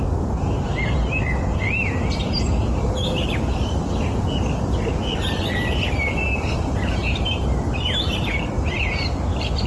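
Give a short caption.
Birds chirping and calling, many short chirps and whistles overlapping.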